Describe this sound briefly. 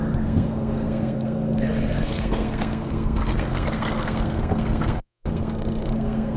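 Fishing boat's engine running steadily, a low hum with a steady tone.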